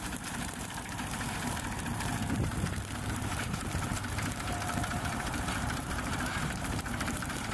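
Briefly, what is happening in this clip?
An engine running steadily at idle, with the continuous hiss of a fire hose spraying water onto burning grass.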